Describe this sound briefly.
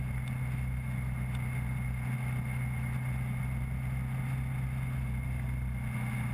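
Onboard sound of the camera vehicle's engine running steadily at moderate revs on a slow lap.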